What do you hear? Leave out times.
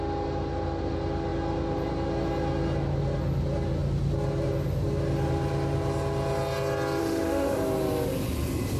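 Freight train passing close by. The locomotive's air horn sounds a long chord of several tones over the diesel engine rumble.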